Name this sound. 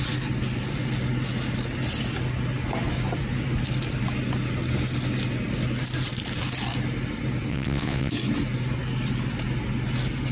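cardboard box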